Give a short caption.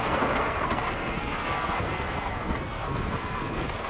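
Wind buffeting the microphone over the rolling noise of a mountain bike's tyres on a rough, stony track, with frequent sharp clicks and knocks.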